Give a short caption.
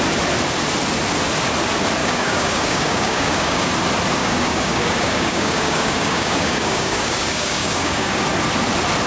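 FlowRider sheet-wave machine: a thin, fast sheet of pumped water rushing up the padded riding slope, a loud, steady rush without a break.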